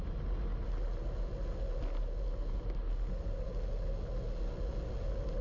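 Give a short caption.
Wind rushing over a handlebar-mounted camera's microphone on a fast road-bike descent, a steady low rumble. A thin high whine runs along with it, dropping out briefly several times.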